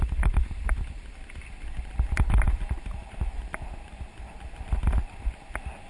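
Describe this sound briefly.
Mountain bike riding over a rough dirt and gravel forest road.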